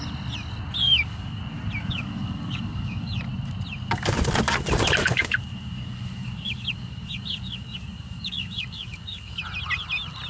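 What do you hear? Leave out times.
Young chickens chirping, a stream of short high peeps as they feed, over a steady high insect trill.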